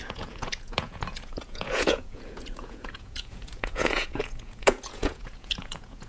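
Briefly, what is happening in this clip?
Cooked slipper lobster shell being pulled apart by hand and mouth chewing, heard close up: a run of sharp clicks and crunches.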